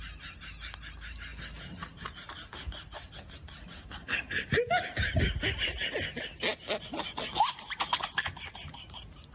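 People laughing in rapid fits of short pulses, getting louder with higher, squealing laughs about halfway through.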